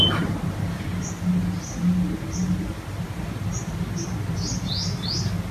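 Saijo Denki split-type air conditioner's indoor unit gives a single short beep as it is switched off, over a faint low fan hum. Small birds chirp repeatedly in the background, short rising chirps about every half second.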